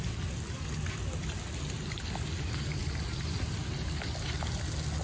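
A small floating pond fountain splashing steadily, under a steady low rumble.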